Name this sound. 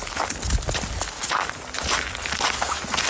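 footsteps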